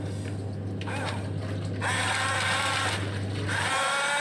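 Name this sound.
RC bulldozer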